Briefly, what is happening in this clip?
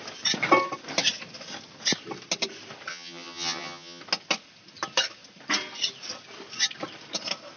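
A metal spoon clinks and scrapes against a karahi (wok) and a steel bowl as fried potatoes are lifted out of the oil, with irregular clicks and knocks throughout.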